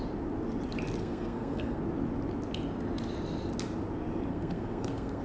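Cooked shrimp being peeled by hand: scattered small crackles of shell and wet squishing sounds, over a steady low background noise.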